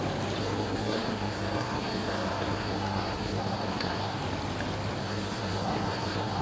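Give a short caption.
Steady trickle of water running into a garden koi pond.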